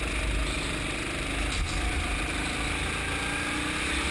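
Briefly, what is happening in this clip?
Go-kart engine running under racing load, heard from the kart itself, its pitch rising and falling with the throttle through the corners over a strong low rumble.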